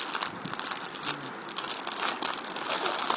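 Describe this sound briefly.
Plastic packaging crinkling and crackling as small hands squeeze and handle it, with a continuous run of quick crackles.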